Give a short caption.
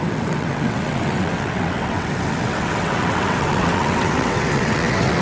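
A car driving past on the street.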